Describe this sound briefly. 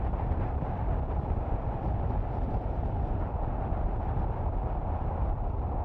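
Wind rushing over the microphone of a Honda CBF600 motorcycle under way: a steady, loud rush with no clear engine note standing out.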